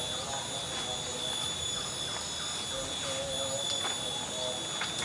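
Forest insects droning in several steady high tones, with faint, scattered lower warbling calls and light rustles.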